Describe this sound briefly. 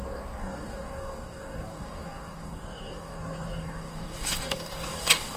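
Hands working a baitcasting reel and line.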